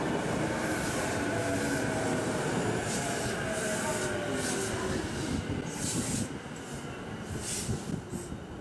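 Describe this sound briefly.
JR East E233-series electric train arriving and braking into a station: the motor inverter whine falls steadily in pitch as the train slows, over the rumble of wheels on rail.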